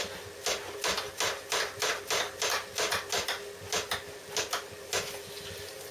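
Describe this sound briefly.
Rieju 125 front brake lever being pumped to push a piston out of the loose front caliper.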